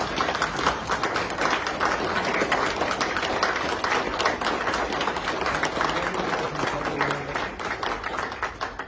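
Audience applauding: many people clapping steadily, the applause thinning and fading out near the end.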